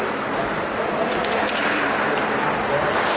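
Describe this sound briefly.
Ice hockey game heard from rinkside: indistinct voices of players and onlookers calling out, with occasional knocks of sticks and puck against the boards.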